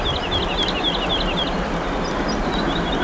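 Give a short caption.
A songbird singing repeated quick, high chirping phrases.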